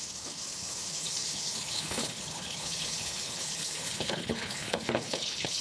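Butter and oil sizzling in a stainless steel saucepan as the butter melts, a steady hiss with a few light clicks and knocks around the middle and near the end as the pan is moved about on the induction hob.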